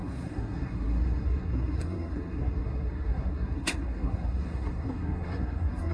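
Cab interior of a Nikola hydrogen fuel-cell electric semi under way: a steady low rumble with a constant hum over it, no engine sound, and one sharp click about three and a half seconds in.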